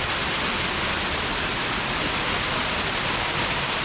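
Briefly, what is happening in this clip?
Steady rain, a constant even hiss.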